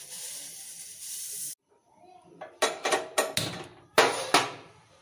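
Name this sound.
sugar pouring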